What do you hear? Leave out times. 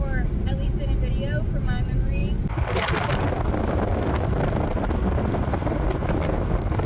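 Steady road and engine rumble inside a moving car's cabin.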